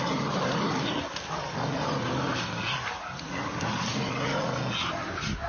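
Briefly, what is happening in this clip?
Rottweilers and a Caucasian Shepherd Dog growling during rough play-fighting: a deep, near-continuous growl that dips briefly a few times, with scuffling mixed in.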